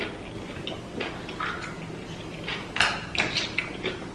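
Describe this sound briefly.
Close-up eating sounds: biting and chewing food, with sharp wet clicks and crackles.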